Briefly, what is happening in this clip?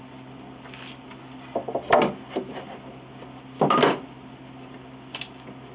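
Wooden pieces handled on a workbench: a strip of old cherry and wooden pattern pieces knocked and set down, giving scattered sharp clacks with light rubbing in between.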